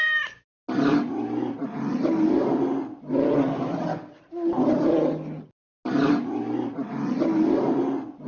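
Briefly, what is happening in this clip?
A series of animal calls in three runs.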